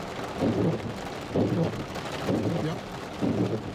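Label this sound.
rain and wipers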